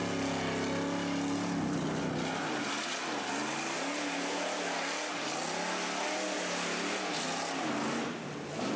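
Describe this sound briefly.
Pickup truck engine running under load as it wades through deep floodwater, its pitch rising and falling.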